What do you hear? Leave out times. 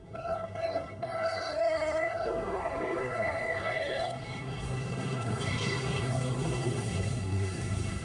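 Diesel locomotive horn.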